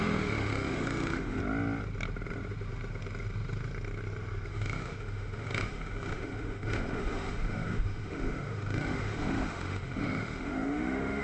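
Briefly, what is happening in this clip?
Dirt bike engines heard from a rider's helmet on rocky single track.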